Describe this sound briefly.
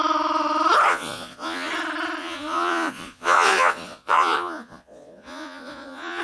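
Toy fox terrier growling over a bone it is guarding from its owner's hand.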